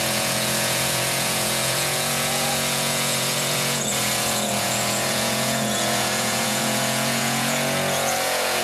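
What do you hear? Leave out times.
Holden VB Commodore V8 doing a burnout: the engine is held at high revs while the rear tyres spin and screech.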